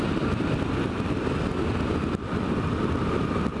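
Motorcycle engine running steadily at road speed, mixed with heavy wind rush on the rider's microphone.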